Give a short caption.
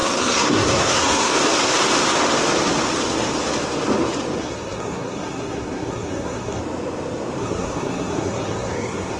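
Liebherr R 980 long-front demolition excavator breaking up an office building.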